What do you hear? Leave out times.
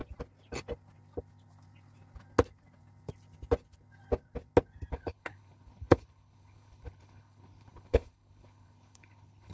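A large kitchen knife chopping raw chicken on a round chopping board.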